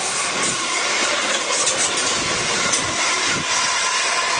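British Rail Class 317 electric multiple unit passing at speed on a non-stop run: loud, steady rush of wheels and running gear, with a few low thuds from the wheels over the track about halfway through.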